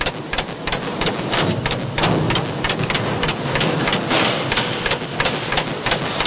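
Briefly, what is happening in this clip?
Portable spot-welding gun working along a car body panel seam.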